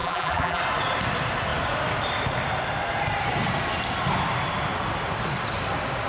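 Volleyballs being hit and bouncing on a hard gym floor, a few sharp smacks standing out over a steady din of play and distant voices.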